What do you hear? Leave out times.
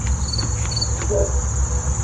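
Insects drone steadily at a high pitch outdoors, with short, regularly repeated chirps over the top.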